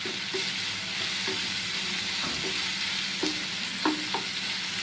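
Sliced onion, tomato and capsicum sizzling in hot oil in a kadhai while being stirred with a wooden spatula. There is a steady hiss of frying, with light scrapes of the spatula against the pan and two sharper strokes about four seconds in.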